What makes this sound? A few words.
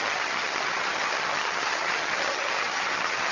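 audience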